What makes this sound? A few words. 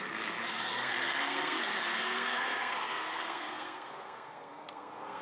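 car engine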